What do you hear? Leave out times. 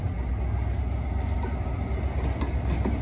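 Diesel-hauled passenger train pulling out. The locomotive's engine rumbles low under load, the wheels click over the rail joints, and the flanges squeal in high tones.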